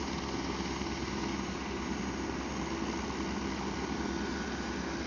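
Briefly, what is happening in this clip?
Helicopter turbine and main rotor running on the ground.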